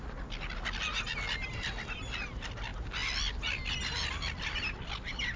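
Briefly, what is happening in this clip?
A flock of gulls calling.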